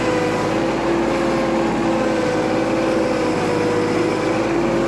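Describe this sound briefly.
John Deere 4110 compact tractor's hydrostatic transmission whining over its running diesel engine while the tractor is driven.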